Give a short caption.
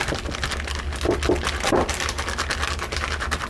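A plastic bag worn over a hand crinkles and rustles as it rubs fat over bread dough in a glass bowl, with a few soft knocks along the way.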